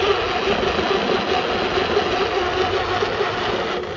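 Electric motor and gear transmission of a custom SCX10-based 1/10 scale RC crawler, with a 2300kv motor, running steadily with a rough, whirring drone while the truck crawls.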